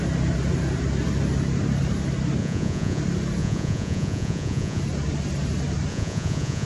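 Steady low engine hum under an even hiss, with no distinct events.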